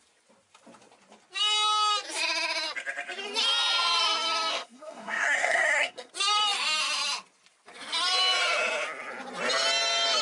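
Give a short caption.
A young sheep (hogget) bleating, a run of loud, wavering bleats in quick succession with short pauses between them.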